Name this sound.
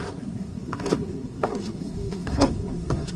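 footsteps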